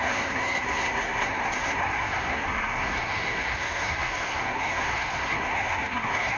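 Wood lathe running steadily while a hand chisel cuts into a spinning wooden handle blank, giving a continuous machine drone with the scrape of the cut.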